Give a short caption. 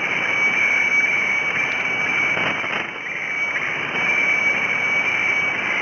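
Shortwave radiofax (HF weather fax) signal from Bangkok's HSW64 on 7395 kHz, heard through a radio receiver. A steady high whistle-like tone sits over a band of hissing, crackling fax modulation and static.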